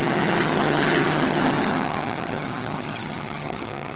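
Off-road 4x4 SUV's engine pulling under throttle as it drives past close by, over a rushing of tyres through wet mud and water. The noise is loudest in the first two seconds, then fades away.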